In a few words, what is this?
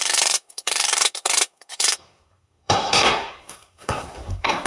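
sheet metal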